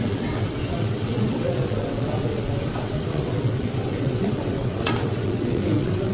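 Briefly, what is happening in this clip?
Beef steak sizzling on a steel teppanyaki griddle, a steady frying hiss.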